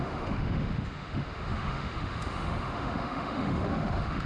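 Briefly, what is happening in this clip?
High surf breaking and washing over rocks below a sea cliff, with gusty wind buffeting the microphone.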